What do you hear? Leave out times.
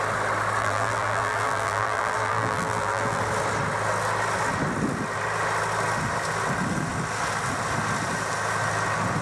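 Tractor engine running steadily as the tractor mows tall rough grass.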